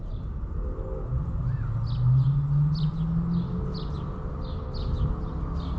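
Short, high bird-like chirps repeating about twice a second, over a steady low hum.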